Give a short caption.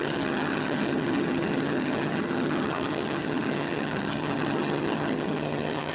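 Freight cars of a manifest train, covered hoppers and tank cars, rolling past at track speed: a steady, loud rumble and clatter of steel wheels on the rails.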